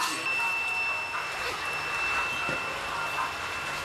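Busy street-side shop ambience: a steady hiss of background noise with faint distant voices, a light click near the start, and a thin steady high-pitched whine that starts just after it.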